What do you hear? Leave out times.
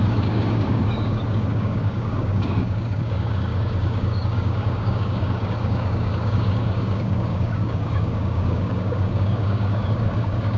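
Heavy diesel earthmoving machinery running steadily with a constant low engine hum, with a few faint knocks over it.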